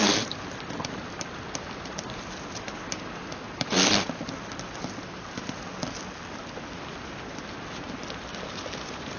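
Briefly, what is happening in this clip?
Scattered small ticks and crackles of flower beetles scrambling over dry leaves and moss, over a steady hiss.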